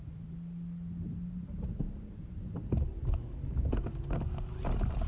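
Wind buffeting the microphone in a heavy low rumble, growing louder toward the end, with a short steady hum early on and a series of sharp clicks and knocks in the second half.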